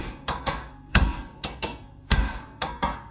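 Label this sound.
hammer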